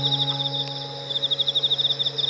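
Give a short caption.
Autumn night insects chirping: high, rapid pulsed trills in repeated trains, with brief pauses between them.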